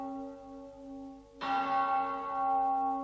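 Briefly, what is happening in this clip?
A deep bell tolling slowly.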